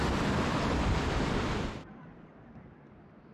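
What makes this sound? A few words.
rushing water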